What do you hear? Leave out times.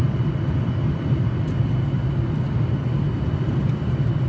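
Steady cabin noise inside a SpiceJet Boeing 737 descending in cloud: the turbofan engines and airflow make a low, even rumble with a faint, steady high whine above it.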